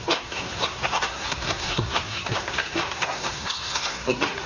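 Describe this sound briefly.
Close-miked eating: wet chewing, smacking and sticky mouth sounds from a man eating grilled chicken and fried rice by hand, with a steady run of small crackles and clicks.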